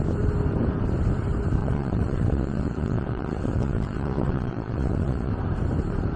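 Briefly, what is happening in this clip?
Wind buffeting the microphone of a handlebar-mounted camera on a bicycle riding uphill: a loud, steady low rumble.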